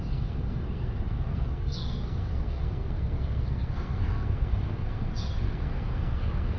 永康公園, Da’an Dist., Taipei City - Bird calls
Bird calls, traffic sound, in the Park
21 July 2015, 09:42